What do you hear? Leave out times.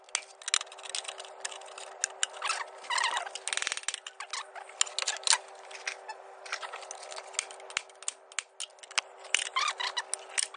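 Metal tools knocking, tapping and scraping on a badly seized water pump on a Citroen TU5JP4 1.6 petrol engine as it is pried and punched loose, in many irregular sharp knocks with scraping between them. A steady faint hum runs underneath.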